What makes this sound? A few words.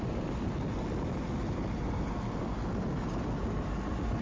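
snow plow truck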